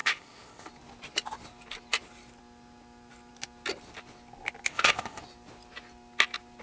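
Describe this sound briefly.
Irregular small clicks and taps from hands handling a small circuit board and pushing component leads through it.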